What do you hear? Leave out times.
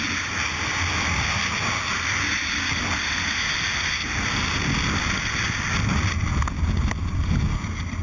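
Freefall wind rushing and buffeting over a helmet-mounted camera's microphone.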